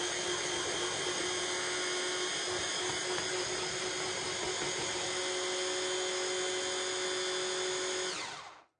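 Electric kitchen blender running steadily, puréeing bananas with yogurt into a banana cream. Near the end it is switched off and its whine falls in pitch as the motor spins down to a stop.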